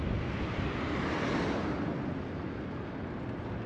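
Street traffic noise heard from a moving bicycle: a steady rush, swelling a little as an oncoming van passes about one and a half seconds in.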